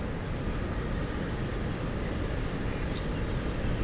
09:55 Berlin Bürknerstr., backyard window - Hinterhof / backyard ambience
Berlin, Germany